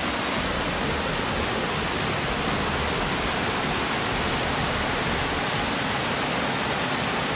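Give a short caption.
Steady rush of falling water from Amadaki waterfall, an even, unbroken noise with no change in level.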